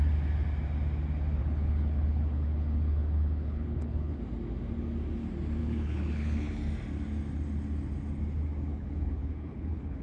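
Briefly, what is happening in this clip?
Diesel engine of a Mercedes-Benz highway coach running as it pulls away and drives off along the road.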